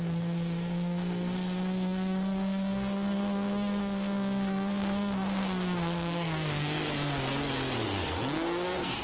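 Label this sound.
diesel pickup engine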